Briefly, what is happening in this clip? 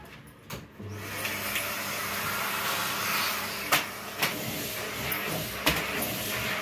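Scattered knocks and bumps as a vacuum cleaner and its hose are handled.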